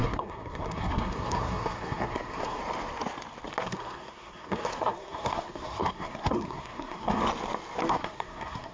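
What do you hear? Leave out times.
Trek Slash 8 mountain bike riding down a rocky dirt singletrack: knobby tyres rolling over dirt and stones, with the rattle of the bike. The noise stays steady for most of the time.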